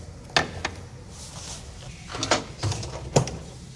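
Ceramic ramekins clinking and knocking as they are set down on a ceramic serving platter: a few sharp clinks, with a brief squeak about halfway through.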